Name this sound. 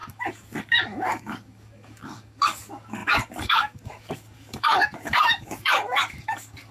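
dog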